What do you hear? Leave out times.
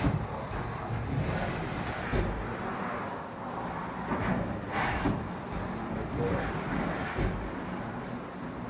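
1812 Boulton & Watt steam beam engine working, with irregular clanks and knocks from its moving beam and parallel motion over a steady low rumble.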